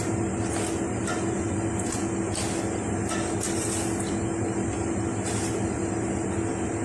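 A steel pot of water with whole spices heating on the stove, with scattered faint ticks over a steady low kitchen hum. A sharp clink comes near the end as a spoon tips salt into the water.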